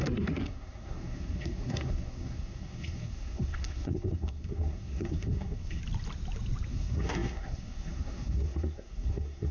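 Scattered knocks, rattles and small water splashes on a fishing kayak as a largemouth bass is handled and slipped back over the side, over a low steady rumble.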